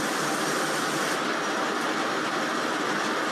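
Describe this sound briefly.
Reeves circular sawmill running steadily, its large saw blade and drive turning without change in pace.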